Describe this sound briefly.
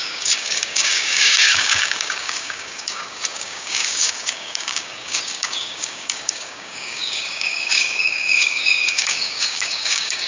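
Cashew nuts in their shells crackling and popping as they roast over an open fire.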